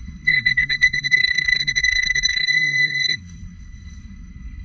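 Nokta AccuPoint pinpointer alarm tone as the probe finds metal in the dig hole. A high beep starts about half a second in as fast pulses, runs into a steady tone, and cuts off after about three seconds.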